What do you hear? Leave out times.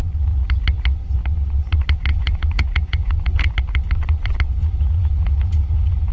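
Cabin noise of a Boeing airliner on its landing rollout: a steady low rumble of the wheels on the runway.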